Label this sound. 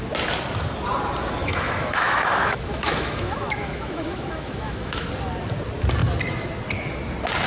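badminton racket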